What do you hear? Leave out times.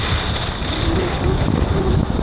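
Wind rushing and buffeting over an action camera's microphone on a fast ski descent, mixed with skis hissing and scraping over the snow. A thin, steady high tone sits underneath.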